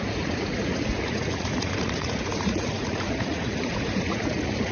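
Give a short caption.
Running water of a stream, a steady rushing and trickling.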